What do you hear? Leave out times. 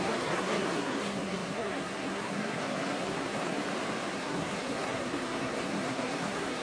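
Fast mountain river rushing over stones: a steady wash of flowing water.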